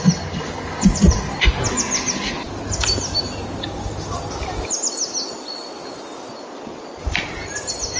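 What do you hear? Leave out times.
Small knife cutting through a red onion onto a wooden chopping board.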